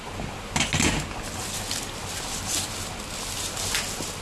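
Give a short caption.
Thick grey clay bars being set down on a steel plate.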